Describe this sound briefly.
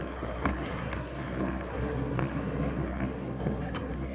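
Engine and propeller of a single-seat gyrocopter running at a distance as it taxis: a continuous drone of several steady engine tones, its note shifting a little as it goes.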